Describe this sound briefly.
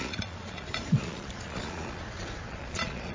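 Fingers picking french fries off a plate: scattered quiet clicks and light clinks against the plate.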